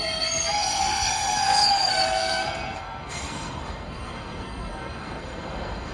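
Tobu 100 series Spacia electric train squealing in several high tones as it brakes to a halt. The squeal cuts off about two and a half seconds in as the train stops, leaving a quieter steady background noise.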